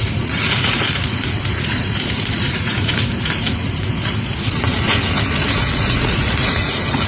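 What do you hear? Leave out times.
Food sizzling in a frying pan, with scattered clicks and scrapes of cooking utensils.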